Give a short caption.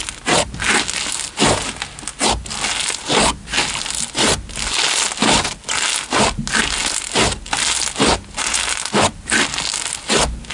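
Snowfizz slime being squished and stretched by hand, giving a run of fizzy, sizzling crackles.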